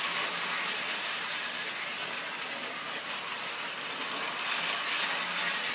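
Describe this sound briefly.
Marx tinplate toy diesel train running on metal three-rail track: a steady metallic clatter and rattle of wheels on the rails with the whir of its motor.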